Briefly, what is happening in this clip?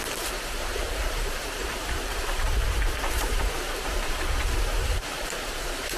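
Steady rush of a shallow forest stream.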